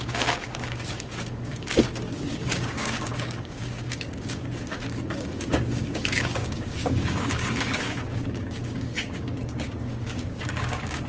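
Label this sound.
paper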